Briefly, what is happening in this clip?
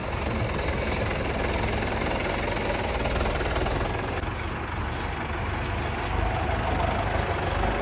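Diesel engines of tractors and a backhoe loader running steadily during mud loading.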